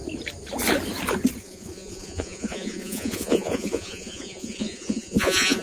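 Splashing of a hooked fish thrashing at the water's surface, loudest about a second in and again near the end, with smaller splashes between.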